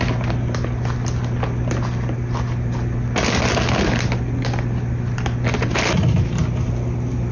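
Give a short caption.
A plastic zip-top bag crinkling in several bursts as shredded carrot is taken out of it and the salad is handled.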